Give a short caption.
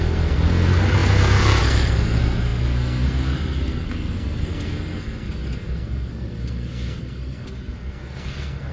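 Hero Xpulse 200 single-cylinder motorcycle engine running as the bike rides along a gravel dirt track, the revs rising and falling, with several louder surges of rushing noise.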